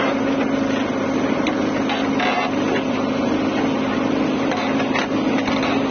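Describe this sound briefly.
JCB 3DX backhoe loader's diesel engine running steadily at working speed with a constant drone while the backhoe digs and dumps soil.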